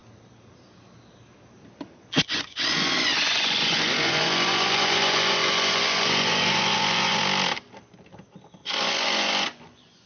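Cordless drill driving a screw through a wall-mount condenser bracket into the wall: after a click, one long steady run of about five seconds, then three shorter trigger bursts as the screw is snugged down.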